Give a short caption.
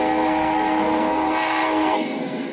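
Recorded diesel locomotive air horn sounding a grade-crossing signal: two long blasts, a short one.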